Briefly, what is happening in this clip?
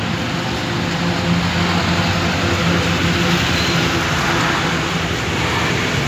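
Steady hum of a motor vehicle engine running, with steady outdoor traffic noise.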